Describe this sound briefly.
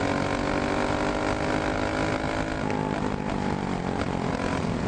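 Briggs & Stratton Animal single-cylinder kart engine heard close up from the kart itself, running hard at high revs.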